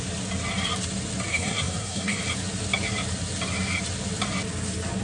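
A pot of kimchi stew cooking on the stove, sizzling and bubbling over a steady low hum, with short soft scrapes now and then.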